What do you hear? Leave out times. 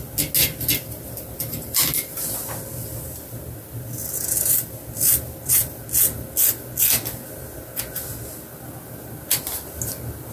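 Scissors cutting through a gathered lock of long hair: short snips in bunches.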